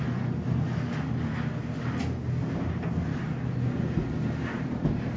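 Large gas-heated rotary drum tea-processing machine running with a steady low drone, during a cleaning run with green tea leaves being tumbled in it. A few light knocks and one sharp click near the middle of the drone.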